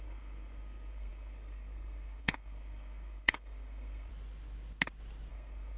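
Three sharp computer mouse clicks, about a second and then a second and a half apart, over a steady low hum.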